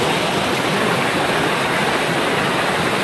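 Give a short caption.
Spring water gushing out of a cave mouth and rushing over rocks in a fast, clear stream: a steady, even rush of whitewater.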